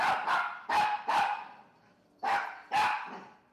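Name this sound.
dog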